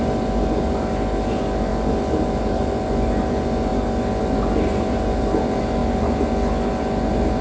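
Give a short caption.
Steady electrical hum made of several fixed tones, unchanging throughout.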